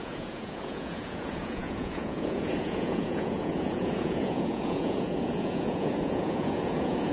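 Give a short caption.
Ocean surf breaking on a beach, a steady rushing noise that swells louder and eases off in slow waves.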